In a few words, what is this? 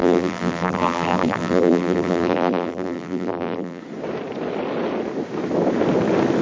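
wind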